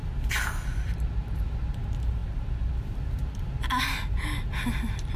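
Steady low rumble of a car's cabin on the move, with a breathy exhale about half a second in and a woman's short vocal outburst about three and a half seconds in.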